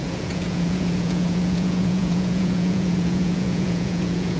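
Steady drone of industrial machinery running, with a constant low hum and an even rushing noise.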